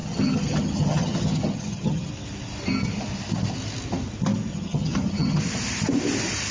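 Automatic multi-track screw feeder running: metal screws click and clink along the feed tracks among the mechanism's clacks. A steady high hiss stops just after the start and comes back about five and a half seconds in for a second and a half.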